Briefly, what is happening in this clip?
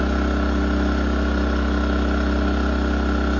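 A-iPower SUA2000i inverter generator running in eco (idle) mode under a space-heater load.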